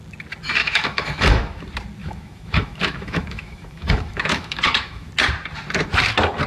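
Irregular clicks and knocks of a panelled door being handled and opened, the loudest about a second in.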